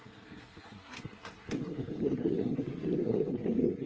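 Wind buffeting the camera's microphone: a low rumble that gets much louder a little under two seconds in.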